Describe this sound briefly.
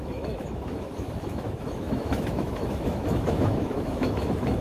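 Puffing Billy narrow-gauge steam train heard from a moving carriage: steady rumble and clatter of the wheels on the rails.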